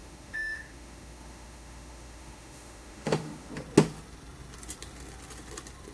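Handling noise on a phone or table: two dull knocks a little under a second apart, the second louder, followed by light scattered taps and clicks. A short single beep sounds about half a second in.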